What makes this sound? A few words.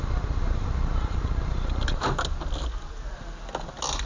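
car engine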